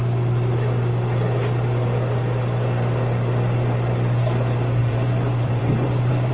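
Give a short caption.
Electrolux EFLS527UIW front-load washer moving water.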